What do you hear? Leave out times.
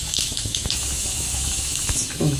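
Cashews frying in hot ghee in a small pan: a steady sizzle with many irregular sharp crackles and pops. A spoon clicks and taps against the pan as the cashews are stirred.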